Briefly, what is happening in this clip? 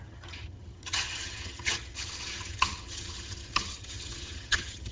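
Clear slime being squished and mixed by hand with foam beads, floam and sprinkles in a glass bowl: sticky crackling and popping with sharp clicks.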